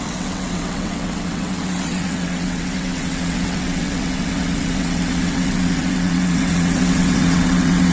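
An engine running at a steady, unchanging pitch, growing gradually louder as it comes closer.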